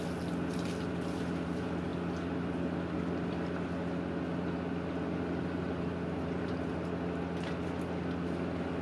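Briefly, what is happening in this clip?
A steady low motor hum, with scattered water splashes from nurse sharks and stingrays thrashing in shallow water.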